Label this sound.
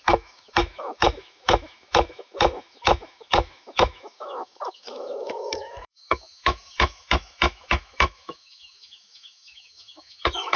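chopping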